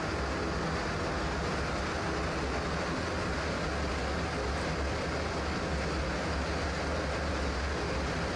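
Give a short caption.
AER Control Systems APB 4250 downdraft table's extraction fan running steadily under load, a loud even rush of air over a low hum, with the suction pulling smoke down through the perforated table top.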